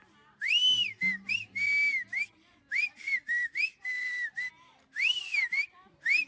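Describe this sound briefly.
A boy whistling through his lips: quick runs of short, clear notes that each rise and fall, in phrases broken by brief pauses.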